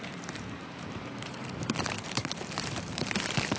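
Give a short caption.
Footsteps crunching in deep, fresh snow: a steady walking pace of soft crunches and squeaks, with snowfall and wind hissing over the microphone.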